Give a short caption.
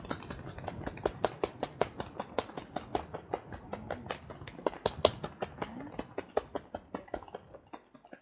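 Hands tapping quickly on a person's shoulders and back in a partner massage.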